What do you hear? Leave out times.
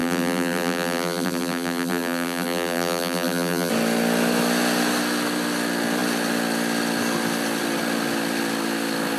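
Small four-stroke motorcycle engine, a 1980 Honda C70, running steadily at road speed with rushing air.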